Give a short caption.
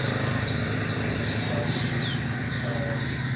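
Continuous high-pitched drone of insects, steady throughout.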